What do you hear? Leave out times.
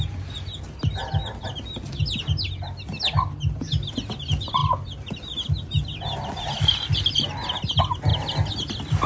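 A brood of newly hatched chicks peeping continuously in a dense high chorus.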